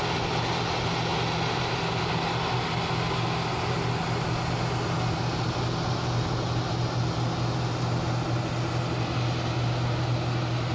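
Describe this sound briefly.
Rice combine harvester's diesel engine running steadily and loud.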